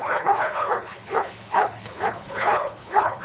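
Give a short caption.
Dogs barking continuously, many rapid overlapping barks with hardly a pause, over a faint steady low hum.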